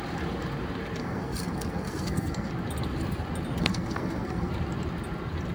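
Car driving along a road, heard from inside the cabin: a steady low rumble of engine and tyres, with a few faint clicks.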